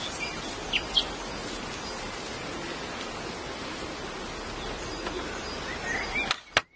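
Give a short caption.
Steady hum of honeybees around an open beehive, with birds chirping now and then.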